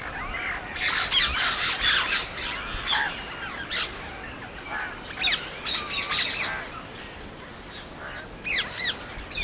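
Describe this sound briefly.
Birds chirping and twittering, many short overlapping calls in quick bursts that come and go.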